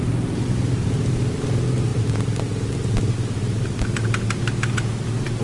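A quick run of about eight computer-keyboard keystrokes about three and a half seconds in, over a steady low hum.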